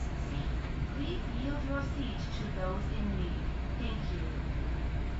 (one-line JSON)
{"title": "Beitou Station, Taipei - in the Station", "date": "2014-02-06 12:20:00", "description": "Walking in the Station, Binaural recordings, Zoom H4n + Soundman OKM II", "latitude": "25.13", "longitude": "121.50", "timezone": "Asia/Taipei"}